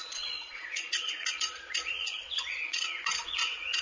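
A stirring rod clicking rapidly and irregularly against the side of a glass beaker as water is stirred vigorously, with birds chirping throughout.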